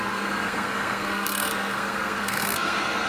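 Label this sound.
lathe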